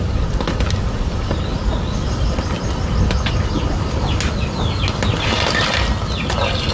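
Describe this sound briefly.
Pot of shrimp boiling over a crackling wood fire, with scattered clicks and knocks.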